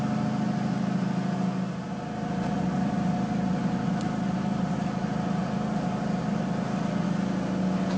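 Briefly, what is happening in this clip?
Hydraulic power unit of an Alpha 60-ton powder compacting press running: electric motor and hydraulic pump giving a steady hum.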